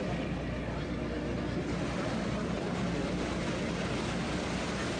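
Ferry crossing: a steady wash of water and wind noise over a low, even engine drone.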